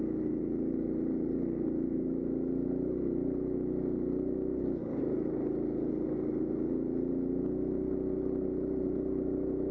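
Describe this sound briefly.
Coleman CT200U mini bike's 196cc single-cylinder four-stroke engine running under throttle while riding, its speed rising and dropping slightly a few times as the throttle changes.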